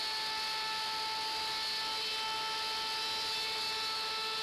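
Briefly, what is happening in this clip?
Router motor running at high speed and cutting a groove into a pine board, a loud, steady high whine over the hiss of the bit in the wood.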